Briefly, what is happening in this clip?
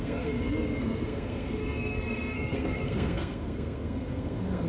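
Cabin noise on the upper deck of a London double-decker bus moving slowly in traffic.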